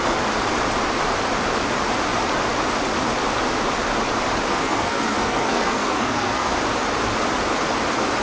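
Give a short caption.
Waterfall pouring into a pool.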